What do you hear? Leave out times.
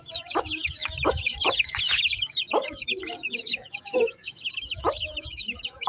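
A brood of chicks peeping continuously and high over low clucking from an Aseel hen.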